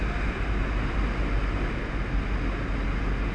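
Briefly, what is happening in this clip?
Wind buffeting the microphone on a Jawa 638 motorcycle at steady road speed, with the bike's 350 cc two-stroke twin engine running faintly beneath it.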